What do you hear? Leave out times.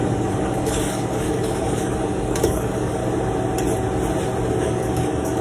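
Steady kitchen hum and hiss, with a few faint clicks, as a hand works in a steel pot on a lit gas stove.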